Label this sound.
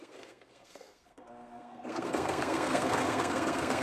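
sewing machine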